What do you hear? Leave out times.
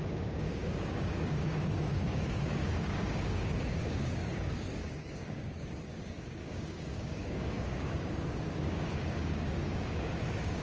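Freight train of autorack cars rolling past, a steady rumble of steel wheels on rail.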